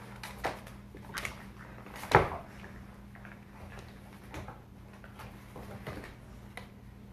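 Two dogs playing on a parquet wood floor: scattered clicks and knocks of paws and claws on the boards, with one louder thump about two and a half seconds in, over a steady low hum.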